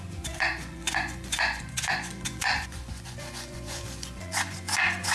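Kitchen knife cutting down through an onion onto a wooden cutting board, the first cuts of mincing it: crisp chops about two a second, a pause, then a quicker run of chops near the end.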